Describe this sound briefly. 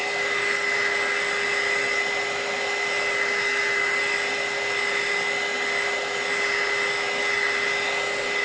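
Handheld electric heat gun running steadily, its fan blowing air with a constant whine at two pitches. A few faint knocks sound over it.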